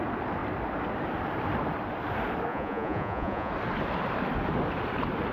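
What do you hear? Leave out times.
Water rushing and churning down a water-park rapids raft ride channel, a steady loud rush mixed with wind buffeting the microphone.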